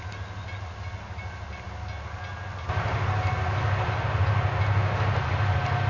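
Diesel locomotive approaching from a distance: a low engine rumble that grows louder from about two and a half seconds in.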